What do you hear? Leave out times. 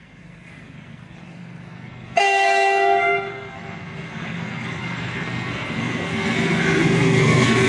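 Diesel locomotive hauling a freight train approaching on the rails, its rumble growing steadily louder.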